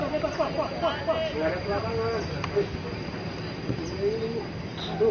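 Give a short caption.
Distant voices of players and spectators calling and talking across an open football pitch, with no clear words, plus a few short sharp knocks. A faint, steady high whine runs underneath.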